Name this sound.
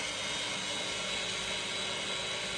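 food chopper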